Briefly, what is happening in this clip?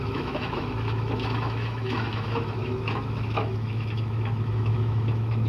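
Dump truck's diesel engine running steadily while the hydraulic hoist raises the bed and the load of rocks and soil slides out, with rocks clattering down.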